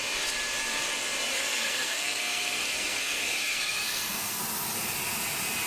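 Oxy-fuel gas torch flame burning with a steady loud hiss, starting with a sharp pop, as it heats a seized bolt and pivot in a seed drill's depth adjuster to free it.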